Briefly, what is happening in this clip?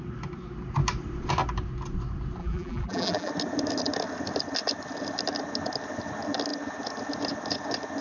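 Small metal screws and a nut clicking and tapping as a 3D-printed bed pull is fastened by hand to a 3D printer's metal bed plate.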